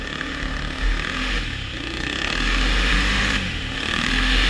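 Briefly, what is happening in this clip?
ATV engine accelerating hard, its note climbing and dropping back several times as it shifts up.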